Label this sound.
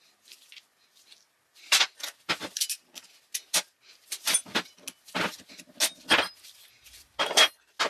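metal parts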